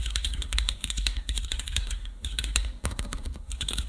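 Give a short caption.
Fast, continuous typing on a Kei R1 custom mechanical keyboard fitted with lubed, filmed Ergo Clear tactile switches on a polycarbonate plate. The keystrokes clack in a dense stream.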